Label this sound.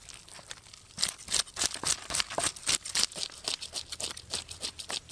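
taps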